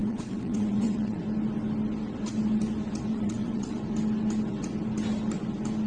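Jewelry laser welding machine firing repeated laser pulses onto metal: sharp snapping clicks, a few in the first second, then about three a second from about two and a half seconds in. Under them runs the machine's steady hum, which breaks off briefly about once a second.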